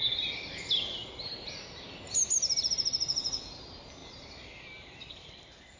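Several birds singing in the early-morning dawn chorus, overlapping high whistles and chirps, with one fast trill of rapidly repeated notes about two to three seconds in. The birdsong gets fainter after that and cuts off near the end.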